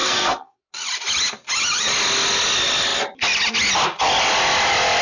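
Cordless drill-driver driving screws into a wooden stair step, in about five loud runs with short pauses between them, the motor's pitch bending as it works; the last run cuts off sharply.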